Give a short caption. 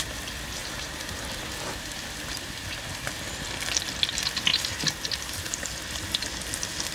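Pork deep-frying in hot oil in a wok: a steady sizzle dotted with small crackles and pops.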